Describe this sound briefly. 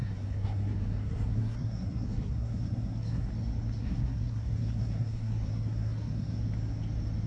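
Geese honking over a steady low rumble.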